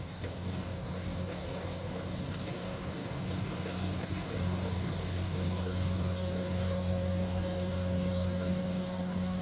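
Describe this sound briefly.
Kubota DC-68G combine harvester running steadily as it cuts rice, its diesel engine a loud, even drone, with faint whining tones from the machine coming and going.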